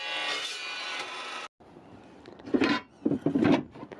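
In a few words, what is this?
chop saw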